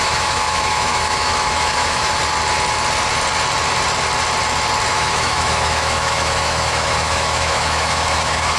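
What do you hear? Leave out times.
Film projector running steadily.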